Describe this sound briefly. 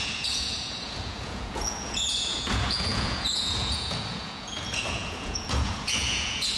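Basketball shoes squeaking again and again on a hardwood gym floor, short high squeals of varying pitch, with a basketball being dribbled and the players' movement echoing in a large hall.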